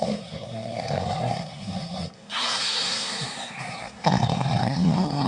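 A man's exaggerated, play-acted snoring: a long rough snore, a breathy blow out about two and a half seconds in, then another snore starting about a second and a half later.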